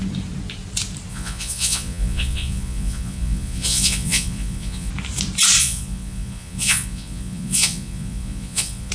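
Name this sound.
piping bag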